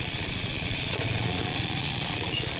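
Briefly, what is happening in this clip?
Small motorcycle engine running steadily at low speed on a rough dirt track, a low even drone.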